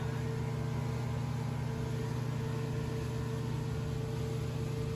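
A Yamaha 200-horsepower outboard motor runs with a steady drone as the boat travels at speed. Rushing water from the wake and wind sound under it.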